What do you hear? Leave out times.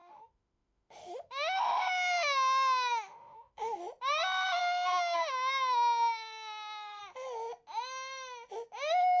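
Infant crying: long, drawn-out wails that slide down in pitch as each one tails off, broken by short catching breaths and sobs.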